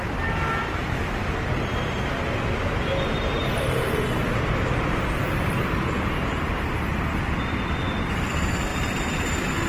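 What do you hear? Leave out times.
Busy city road traffic: a steady din of passing cars, buses and motorbikes with occasional short horn toots.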